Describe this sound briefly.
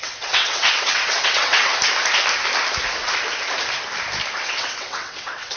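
Audience applauding at the close of a talk.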